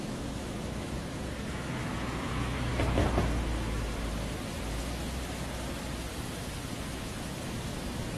Cicadas sound, sound of the waves, In the parking lot
Zoom H2n MS+XY